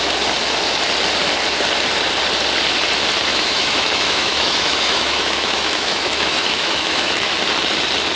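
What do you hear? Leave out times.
Steady heavy rain falling on a wet road and roadside vegetation.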